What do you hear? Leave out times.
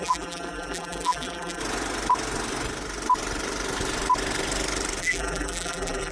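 Film projector rattling steadily, with the short beeps of a film-leader countdown.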